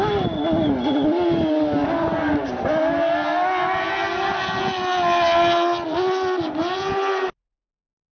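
Rally car engine at full racing effort, revving up and down repeatedly through the bends. The sound cuts off suddenly about a second before the end.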